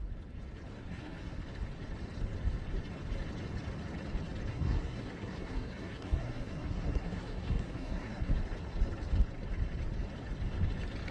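Steady low rumble of wind buffeting the microphone on an open boat, with water washing against the hull; no motor tone is heard.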